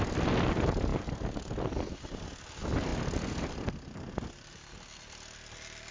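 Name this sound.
wind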